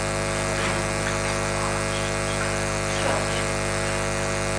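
Steady electrical mains hum with its overtones in the microphone audio line, over faint room tone.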